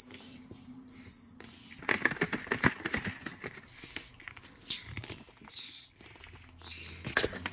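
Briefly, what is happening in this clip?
A soft plastic Bubbleloons toy figure squeezed by hand to pump air through its nozzle into a small balloon. Each squeeze is a short rush of hissing air, and in between come groups of short high-pitched squeaks, two or three at a time, with light handling clicks.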